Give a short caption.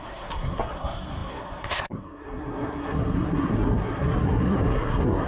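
Wind buffeting the microphone over the rumble of mountain-bike tyres rolling along a path.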